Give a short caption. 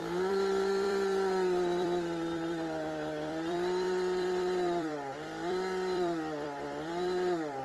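Husqvarna 455 Rancher two-stroke chainsaw with a freshly fitted primer bulb running and being revved up and down repeatedly.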